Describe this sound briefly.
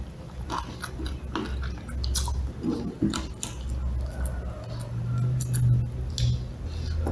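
Close-up eating sounds: chewing a mouthful of rice and smashed fried chicken with chili, with scattered short clicks and smacks.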